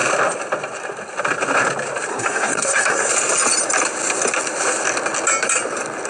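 A car ploughing off the road into roadside bushes and small trees, heard from the dashcam inside: branches and twigs scraping and snapping against the body and windshield in a dense crackle, with many sharp clinks and knocks as the car comes to a near stop.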